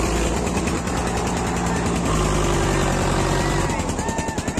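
Diesel engines of an Eicher 242 and a Standard tractor running hard under full load as the two pull against each other on a chain, a steady low drone that turns to a rougher, rapid pulsing near the end.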